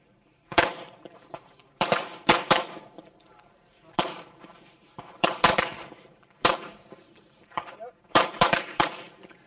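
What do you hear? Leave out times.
Gunfire from several shooters firing at once: sharp shots at irregular spacing, often two or three in quick succession, each with a ringing tail.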